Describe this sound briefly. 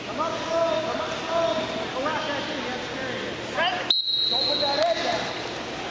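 Men's voices shouting and calling out across the mat, the kind of coaching yells heard during a wrestling bout, with the words not clear.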